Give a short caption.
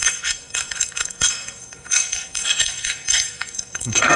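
Clam knife scraping and clicking against the shells of chocolate clams as the meat is cut out, in a run of short, uneven scrapes and clicks.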